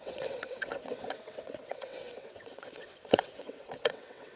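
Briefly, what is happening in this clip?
Footsteps crunching and rustling through dry thistles and scrub.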